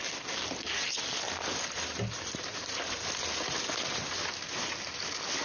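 Guinea pigs rooting and chewing in a pile of dry hay close up: crinkly rustling of the stalks with many irregular small crunches and clicks.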